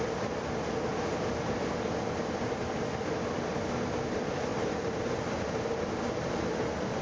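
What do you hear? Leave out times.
Steady cabin noise on the flight deck of an Embraer E175 airliner on approach: an even rush of air with a constant drone, unchanging throughout.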